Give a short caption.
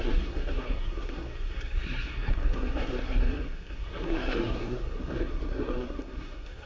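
Skis scraping and hissing over packed snow in a series of turns, each turn a swell of scraping. Wind rumbles steadily on the camera's microphone underneath.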